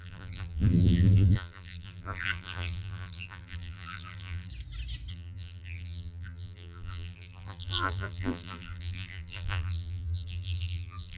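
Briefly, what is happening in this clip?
A flock of young chickens clucking and peeping, with many short high calls, as they feed.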